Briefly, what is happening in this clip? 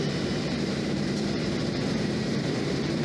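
Mercedes-Benz OF-1724 Bluetec 5 bus's diesel engine pulling steadily at road speed, heard from inside the bus.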